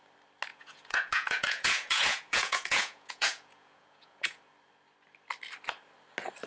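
Plastic-coated lid of an ice cream cup being peeled off and crinkled close to the microphone: a dense run of loud crackles from about a half to three and a half seconds in, then a few scattered softer clicks and rustles.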